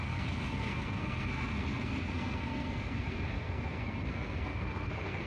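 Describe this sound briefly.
Freight diesel locomotive's multi-tone air horn sounding five blasts as the train approaches.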